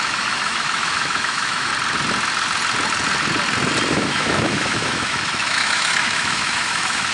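Vintage Massey Ferguson tractor engine running steadily under load as it pulls a plough through the ground, swelling a little louder about three and a half to four and a half seconds in.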